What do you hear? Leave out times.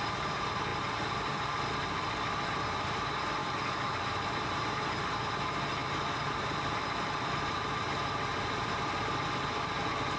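Ford Explorer engine idling steadily, heard from underneath the truck, running so that the freshly filled 5R55W automatic transmission circulates its fluid for a level check at the pan plug.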